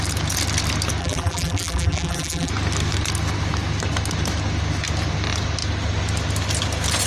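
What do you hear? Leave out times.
Plastic bag and aluminium foil crinkling and crackling as they are handled, in scattered small clicks over a steady low hum.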